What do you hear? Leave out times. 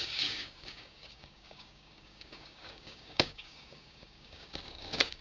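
Cardboard box being handled: scattered rustling and scraping with a few sharp taps.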